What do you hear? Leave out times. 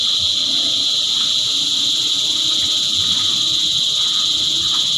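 Cicada chorus: a loud, steady, high-pitched buzzing drone that never lets up.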